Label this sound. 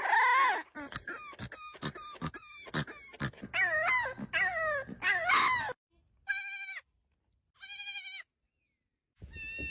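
puppy, goat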